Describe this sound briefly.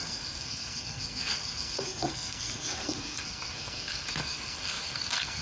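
Scattered clinks and knocks of a wire skimmer and metal tray against a large metal wok, over a steady high insect drone.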